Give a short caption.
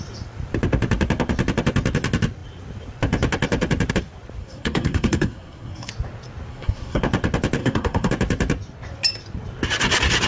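Several bursts of very rapid hammer blows on the steel wheel arch of a car's rear body panel, knocking a raised edge back down.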